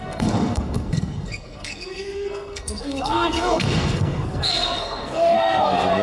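Volleyball rally in an arena. A sharp hit of the ball about half a second in, from the jump serve, is the loudest sound. Further ball hits follow, and sneakers squeak on the court floor, over crowd noise.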